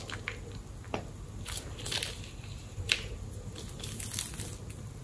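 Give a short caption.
Rubber balloon filled with thick slime glue being squeezed and handled, giving scattered crinkles and sharp clicks, with wet squishes as the glue squeezes out.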